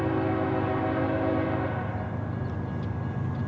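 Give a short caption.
GE ES44C4 diesel locomotives' multi-tone air horn sounding long, long, short, long over the steady drone of the engines: the signal sounded for a grade crossing.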